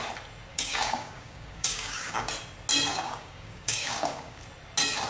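Metal spoon scraping and clinking against a metal kadhai as thick lemon pickle is stirred while it cooks, in repeated strokes about once a second.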